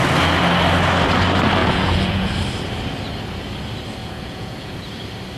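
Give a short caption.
Diesel locomotive engine running, a low hum whose pitch shifts in steps.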